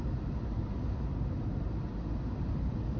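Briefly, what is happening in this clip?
Steady low rumble of a car driving along a road, engine and tyre noise with no change in pace.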